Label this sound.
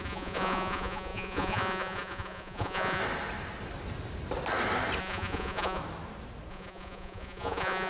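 squash ball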